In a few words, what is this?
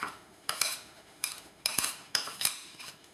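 utensil in bowl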